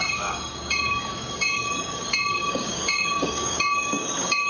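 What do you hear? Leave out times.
Amtrak Pacific Surfliner passenger train pulling into the station cab car first.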